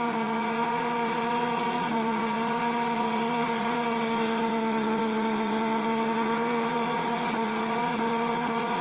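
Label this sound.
car engine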